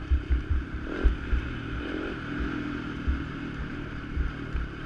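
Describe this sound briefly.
Yamaha YZ250FX's 250 cc four-stroke single-cylinder engine pulling along a dirt trail.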